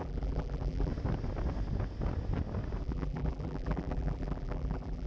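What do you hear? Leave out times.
Heavy wind buffeting the microphone of a motorcycle-mounted camera while the bike is ridden, with the motorcycle's engine running underneath and frequent crackles from the gusts.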